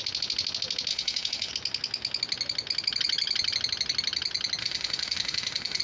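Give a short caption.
Lovebird chattering in a long, unbroken, rapid trill, shifting in pitch now and then.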